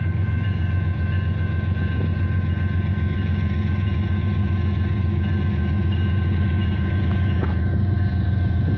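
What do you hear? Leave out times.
Diesel locomotives at the head of a CP Rail coal train approaching slowly, their engines running with a deep steady drone and a thin steady whine over it.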